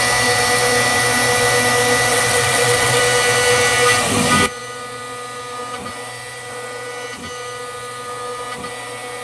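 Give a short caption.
CNC mill spindle running at about 15,000 RPM with a single-flute end mill cutting HDPE plastic, a steady whine with several tones held level.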